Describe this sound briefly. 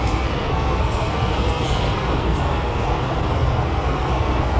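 Steady low rumble of background noise without a break, with faint high chirps or ticks now and then.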